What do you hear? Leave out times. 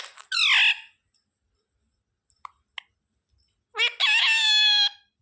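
Indian ringneck parakeet calling: a quick run of about eight short chattering notes, a louder call right after.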